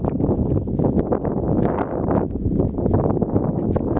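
Wind buffeting the microphone, a steady low rumble, with a few small knocks and footfalls mixed in.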